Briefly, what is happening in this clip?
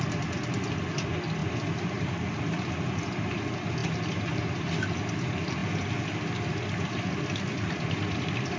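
Tilapia frying in oil in a wok: a steady sizzle.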